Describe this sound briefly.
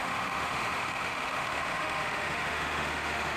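First-generation Dodge Ram 250's 5.9-litre Cummins 12-valve turbo diesel idling steadily with a diesel rattle, still cold shortly after a start-up following weeks of sitting in freezing weather.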